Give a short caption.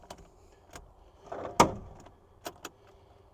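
Knocks and clicks as the operator climbs into the tractor cab.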